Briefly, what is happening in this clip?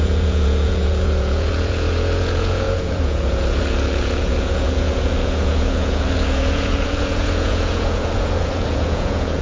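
Triumph Street Scrambler's 900 cc parallel-twin running through an aftermarket Zard exhaust while riding. The engine note rises and falls repeatedly as the bike accelerates and changes gear, with a few sudden drops in pitch, over a heavy low rumble.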